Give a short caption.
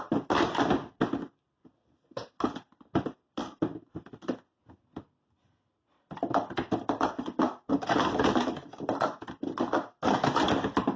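Plastic speed-stacking cups being stacked up and down at speed on a StackMat, a fast clatter of light clacks.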